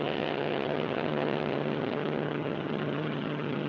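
Jet aircraft taking off and climbing away, a steady, even rush of engine noise that holds without change.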